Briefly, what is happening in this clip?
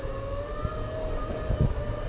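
Segway's electric motor whining, a steady tone that wavers slightly in pitch as the speed changes.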